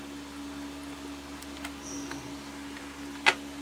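Steady low background hum with a single sharp click about three seconds in, from handling a box vape mod.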